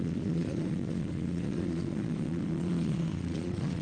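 Customized Honda Monkey minibikes' small four-stroke single-cylinder engines idling, a steady low exhaust note through aftermarket silencers, dipping slightly in pitch about three seconds in.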